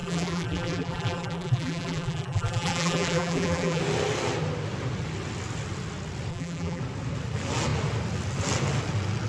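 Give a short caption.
Several full-size demolition derby cars' engines revving hard together, their pitch swinging up and down again and again, with occasional crashes of car bodies hitting each other. The sound echoes inside an enclosed arena.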